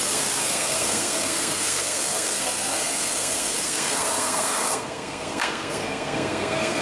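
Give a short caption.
Automatic bar-handling machine (tube unloader) running: a loud, steady hiss that cuts off and comes back abruptly several times, with a few sharp clicks and knocks.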